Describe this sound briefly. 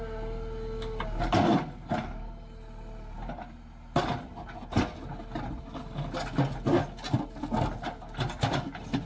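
JCB 3DX backhoe loader working, its engine running with a steady whine.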